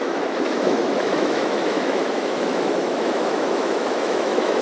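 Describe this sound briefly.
Ocean surf breaking on a sandy beach.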